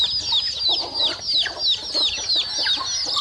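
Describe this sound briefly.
A flock of chickens with chicks: chicks peeping nonstop in rapid, high, falling peeps, with hens clucking now and then over them.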